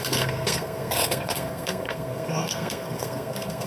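A plastic candy pouch crinkling as gummy worms are picked out of it: a run of short crisp crackles in the first second and a half, then only a few faint scattered ticks.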